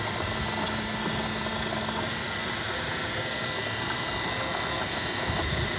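A golf cart driving along: a steady running noise with a faint steady whine over it.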